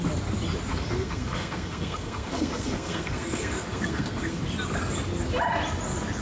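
A Bernese Mountain Dog vocalizes twice, briefly, near the end, over a faint background.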